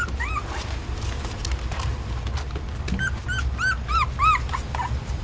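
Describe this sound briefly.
Newborn F1B labradoodle puppies squeaking and whimpering in short, high, arched cries, in two runs of several cries each, over a steady low hum. The breeder takes them for hungry puppies trying to get to their mother to nurse.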